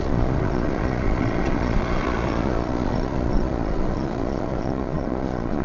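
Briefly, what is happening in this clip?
Storm wind blowing across the microphone, a steady low rushing noise.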